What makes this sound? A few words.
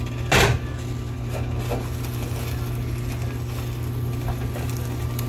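frying pan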